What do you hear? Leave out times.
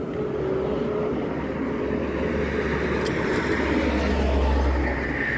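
Motor vehicles on a highway: a steady engine hum with swells as traffic passes, and indistinct voices.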